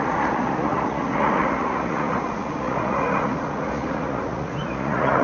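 Jet airliner flying low overhead: a steady rushing engine noise that swells slightly about a second in and again near the end.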